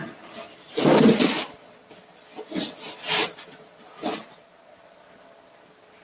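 A stack of 45 rpm records in paper sleeves being moved and set down: a short, loud shuffling thump about a second in, followed by a few softer rustles and knocks.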